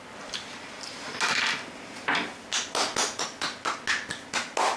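A short rustle, then from about two seconds in a fast, even run of sharp clicks, about four a second.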